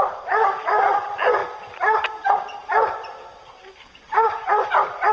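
Bear hounds barking over and over, about two barks a second, with a short lull a little before four seconds in. This is the barking of hounds holding a black bear up a tree.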